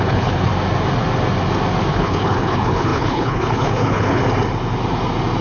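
Off-road vehicle engine running steadily while driving, heard from inside the cabin as a constant low rumble that dips slightly about four and a half seconds in.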